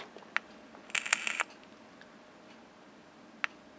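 Handling noise from a small vape pod device turned in the fingers: a lone click, a short rattly clatter of clicks about a second in, and another single click near the end.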